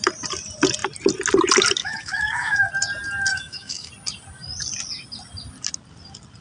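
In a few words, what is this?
rooster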